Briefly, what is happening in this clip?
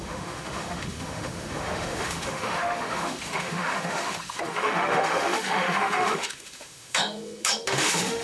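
Thick stingray curry gravy sloshing in a large metal cooking pot.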